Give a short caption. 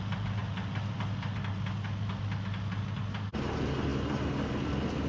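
International 1086 tractor's six-cylinder diesel running steadily under load as it pulls a New Idea 486 round baler through the windrows.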